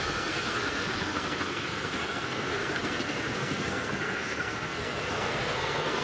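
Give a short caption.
Container freight train rolling past on the track, with a high, wavering squeal from the wheels.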